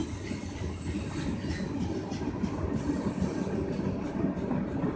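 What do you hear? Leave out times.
Freight train cars rolling past close at speed: a loud steady rumble of wheels on rails with clatter and clanking, and some metallic wheel squeal.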